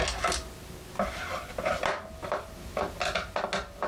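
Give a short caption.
Plastic case and screws of a Lenoxx Sound BP-103 boombox being handled and worked on during disassembly: many irregular clicks, taps and rattles of hard plastic and small metal parts.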